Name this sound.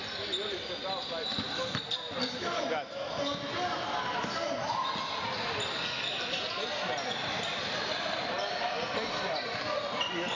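basketball game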